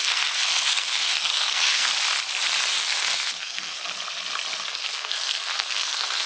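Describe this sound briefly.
Rohu fish pieces, coated in salt and turmeric, sizzling and crackling in hot oil in a metal wok while being turned with a metal spatula.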